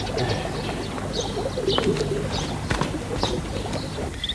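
Birds chirping, with a dove cooing. Near the end the birdsong gives way to a steady, pulsing high trill of night insects.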